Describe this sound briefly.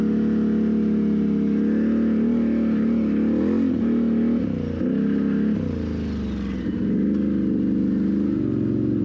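Can-Am Renegade XMR 1000's V-twin engine running loud through RJWC dual aftermarket exhausts with a Monster Tune, held at a steady pull while riding a rough trail. The revs dip and pick back up briefly several times as the throttle eases off and on.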